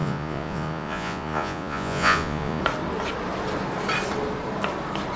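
Wooden spoon stirring cooked pearl couscous in a nonstick pot, with a few light, scattered knocks and scrapes of the spoon against the pot. The couscous has absorbed all its water and is being fluffed.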